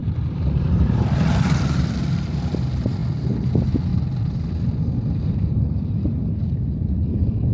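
Distant PSLV rocket launch: a steady low rumble from its solid-fuel first stage as it climbs, with a brief louder, crackling swell about one and a half seconds in. Wind buffets the microphone.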